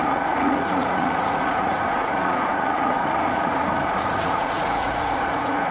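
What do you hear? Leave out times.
Twin-shaft shredder running steadily with a constant mechanical hum and whine from its drive. Its rotating cutter discs chew into vegetables, a white radish and a pineapple crown, with light scattered crunching.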